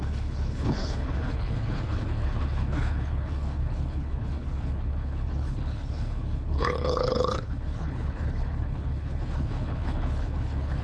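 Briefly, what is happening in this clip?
Fishing boat's engine running with a steady low drone, wind on the microphone and water around the hull.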